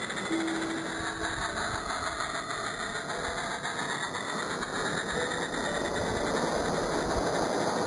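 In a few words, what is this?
model steam locomotive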